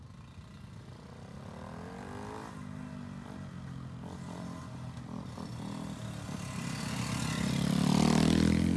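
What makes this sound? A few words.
minibike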